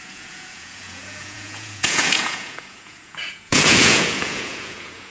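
Single-shot consumer firework tube firing: a sharp bang as the shell is launched about one and a half seconds in, then a louder bang as it bursts overhead just under two seconds later, trailing off over a second or so.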